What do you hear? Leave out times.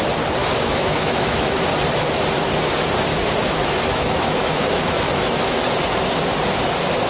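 Canal lock filling.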